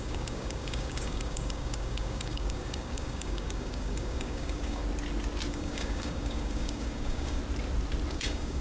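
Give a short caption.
A kitten lapping water from a stainless steel bowl: a quick run of soft wet ticks.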